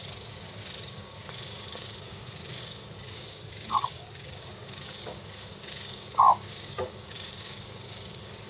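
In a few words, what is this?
chicken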